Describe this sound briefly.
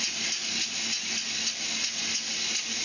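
Student-built compressed-air piston motor running.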